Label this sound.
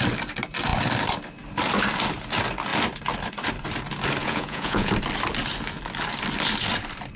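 plastic bag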